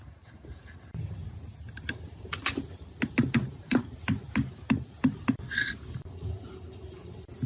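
Light metallic clicks and taps as small parts of an overlock sewing machine are handled and fitted into its metal frame during reassembly. About ten irregular clicks come in a run from a few seconds in until just past the middle.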